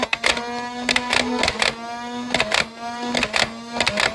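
Battery-powered toy foam-dart blaster humming as it runs, firing in five short bursts of two to four sharp snaps each.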